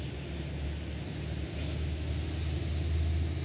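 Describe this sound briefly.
Low, steady rumble of road traffic, with faint crunching of a cat eating dry kibble from a steel bowl.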